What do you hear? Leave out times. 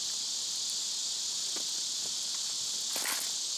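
Steady high-pitched buzzing chorus of insects.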